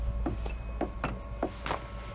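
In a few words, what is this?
tabletop clicks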